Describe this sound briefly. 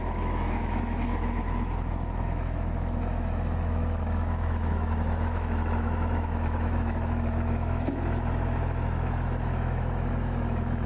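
New Holland TC33D compact tractor's three-cylinder diesel engine running steadily while the tractor moves and its front loader is raised and lowered.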